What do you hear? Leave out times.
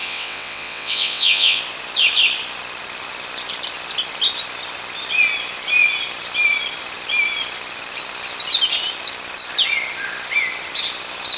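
Thrushes singing in the woodland: clear whistled phrases, many of them short notes repeated in quick runs, with brief pauses between phrases, over a faint steady background hiss.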